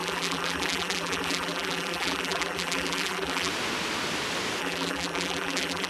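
Fast-flowing river water rushing steadily, the whitewater of the Merced River along the Mist Trail.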